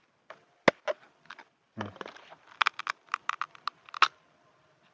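A small knife strikes and cuts into the thick husk of a ripe cacao pod with scattered sharp knocks. About three to four seconds in comes a quick run of crisp cracks as the pod is split and pried open by hand.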